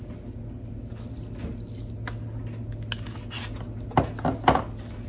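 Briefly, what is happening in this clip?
A spoon stirring and scraping a thick mayonnaise-and-egg mixture in a disposable aluminium foil pan, while salt and pepper are shaken over it from glass shakers.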